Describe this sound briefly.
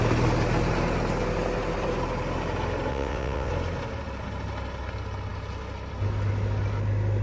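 JCB 3DX backhoe loader's diesel engine running.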